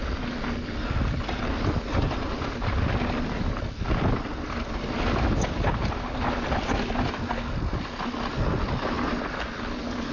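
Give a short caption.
Mountain bike descending a dirt and rock singletrack at speed: a continuous rush of tyre and wind noise, broken by frequent knocks and rattles from the bike over rocks and roots.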